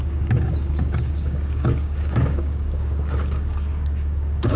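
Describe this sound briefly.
A few sharp knocks.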